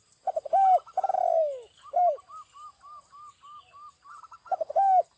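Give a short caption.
Spotted dove and zebra dove cooing.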